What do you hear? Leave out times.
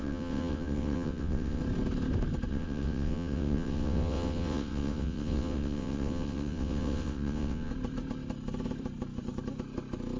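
Motorcycle engine running and revving as the bike pushes through tall grass.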